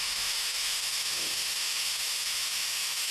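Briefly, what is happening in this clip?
Puffing Billy's Garratt steam locomotive working slowly.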